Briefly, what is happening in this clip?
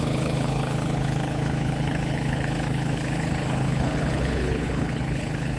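Small petrol-engine water pump (a 3-inch "alkon") running steadily, drawing water from the mud pit to circulate through the drill pipe of a manual bore well.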